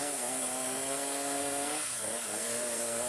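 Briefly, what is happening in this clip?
Petrol chainsaw cutting into a tree trunk.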